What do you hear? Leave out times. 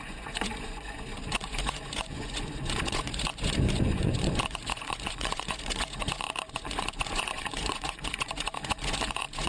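Wind rushing over the camera microphone and the rattle of a mountain bike riding fast over a rough dirt trail, with many small clicks and knocks from bumps and roots.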